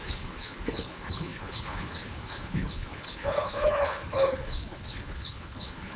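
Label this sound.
rooster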